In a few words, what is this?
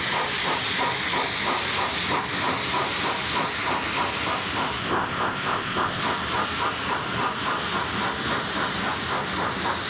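steam locomotive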